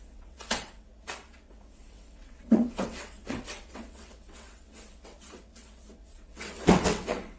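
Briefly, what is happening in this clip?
Scattered light knocks and clicks of handling and setting up.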